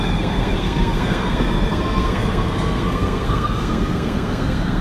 Arrivals and departures of tramcars in the Tramtunnel.
Recorded as part of The Hague Sound City for State-X/Newforms 2010.
The Hague, The Netherlands, 19 November 2010